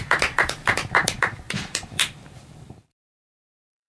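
A few people clapping their hands, the claps thinning out and fading over about two seconds, then the sound cuts off to silence.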